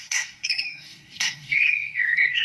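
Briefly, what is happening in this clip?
White-rumped shama (murai batu) calling in a string of short phrases: rattling 'kretekan' chatter alternating with sharp high notes and clicks, with brief pauses between phrases.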